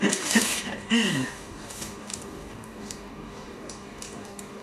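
A few quick spoken sounds, then faint scattered crinkles and ticks from hands handling thin pastry sheets in a plastic wrapper.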